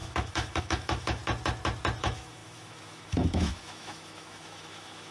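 Rapid light hammer taps, about six a second, on a socket driving a new final-drive oil seal into a Honda CB125S engine case, with the old seal as a buffer. The tapping stops a little under two and a half seconds in, and a single duller thump follows about a second later.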